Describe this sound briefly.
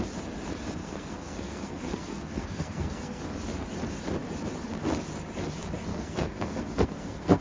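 Whiteboard eraser rubbing back and forth across a whiteboard in repeated wiping strokes as the board is cleared.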